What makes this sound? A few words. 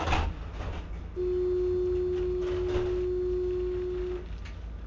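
tram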